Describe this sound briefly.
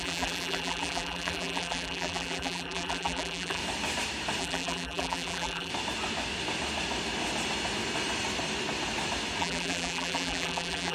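Freight train of covered box wagons, hauled by an electric locomotive, rolling past: a steady rumble with the clatter of steel wheels over the rails.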